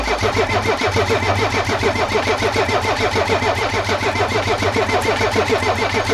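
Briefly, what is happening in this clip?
Starter motor cranking a Mercedes OM617 five-cylinder diesel in an even, rhythmic chug without it firing. The injector lines are left loose at the injectors to bleed air out of the hard lines.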